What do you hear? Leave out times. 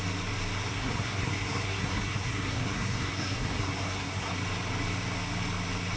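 Motorboat engine running steadily at speed, with water spray rushing along the aluminium hull.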